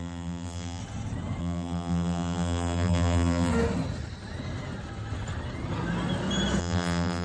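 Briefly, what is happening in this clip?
Front-loader garbage truck's diesel engine revving up and down in repeated surges as the hydraulic arm lifts a trash cart over the cab and dumps it.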